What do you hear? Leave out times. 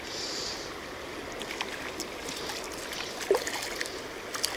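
Shallow river running over gravel, a steady rushing of water, with a few small clicks and brief rustles from fly line being handled.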